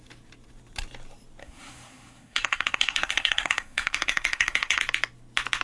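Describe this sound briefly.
Typing on a KBD75 V3.1 mechanical keyboard with lubed Gateron Ink linear switches, a polycarbonate plate and GMK keycaps: fast, dense key clacks.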